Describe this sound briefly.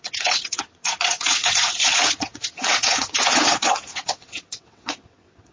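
Foil wrapper of a baseball card pack being torn open and crinkled.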